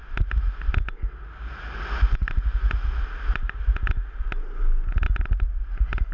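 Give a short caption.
Downhill mountain bike ridden fast over rough dirt, heard from a helmet-mounted camera: heavy wind rumble on the microphone with frequent sharp clatters and knocks from the bike and tyres over the bumps.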